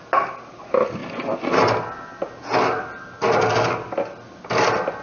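Hand tools working the metal adjuster rod of a Camso X4S track's rear suspension: two sharp clicks, then four short strokes about a second apart.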